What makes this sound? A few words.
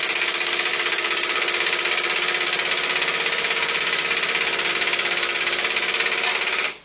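hydraulic hood lift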